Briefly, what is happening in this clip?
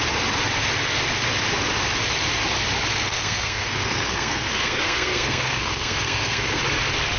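Small waves lapping steadily on a pebbly beach, an even wash that swells gently a couple of times.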